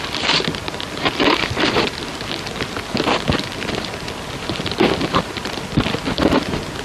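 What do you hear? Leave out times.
Snow shovel scraping and scooping fresh snow, with footsteps crunching in deep snow: irregular scrapes and knocks.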